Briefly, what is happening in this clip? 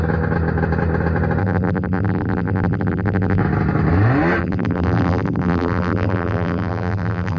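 Arctic Cat Wildcat 700 EFI snowmobile's two-stroke engine idling steadily.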